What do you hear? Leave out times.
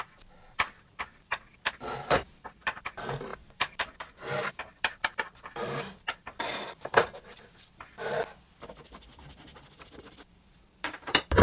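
Hands and hand tools working on an old wooden table-football game: a string of small clicks, knocks and rattles of wood and metal as the rods, wooden players and frame are handled.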